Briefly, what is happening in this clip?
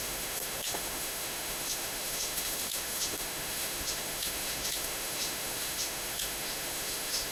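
A person chewing and smacking while eating sausages.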